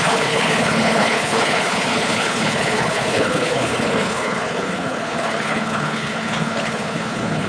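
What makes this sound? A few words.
sprayer engine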